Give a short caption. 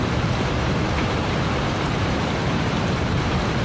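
Steady rain falling on trees and a lawn: an even hiss that holds level throughout, with no distinct drops or thunder standing out.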